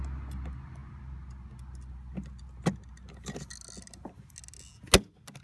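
Hand pop-rivet gun being squeezed, with small clicks from its jaws and handles, then one sharp loud snap about five seconds in as the rivet's mandrel breaks off and the rivet sets.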